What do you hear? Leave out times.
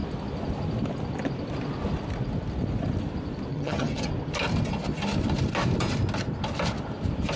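Wind buffeting the microphone, with a run of sharp clicks and knocks from hands and tools working on the wiring in a condenser unit's electrical compartment.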